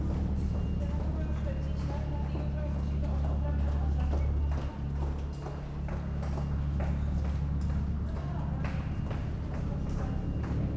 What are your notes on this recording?
pedestrians streaming through the underpass, the roar is an excavator operating above the ceiling of the underpass. there is a major constructions site around the traffic circle due to new tram station coming into existence.